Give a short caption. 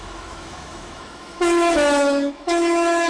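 TransPennine Express Class 185 diesel multiple unit running in with a steady engine note.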